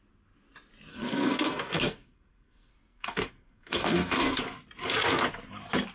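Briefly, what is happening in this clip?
Large motorhome kitchen drawers being pulled open and pushed shut several times: runners sliding, with sharp clicks and knocks as they stop.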